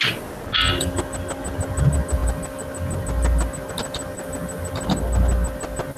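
Two sharp clicks about half a second apart, the second louder, then faint, fast, regular ticking over a low hum.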